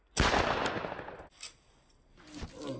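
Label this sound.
rifle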